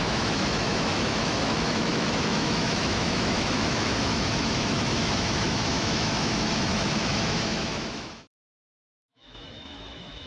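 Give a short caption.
Motorcycles riding at highway speed, with heavy wind rushing over the camera microphone and engine hum underneath that rises and falls gently in pitch.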